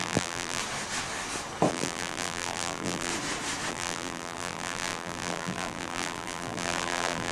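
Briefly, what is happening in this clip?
Hands rolling pasta dough into thin sticks on a wooden pasta board.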